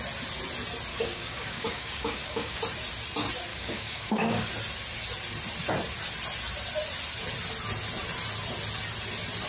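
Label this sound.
stirring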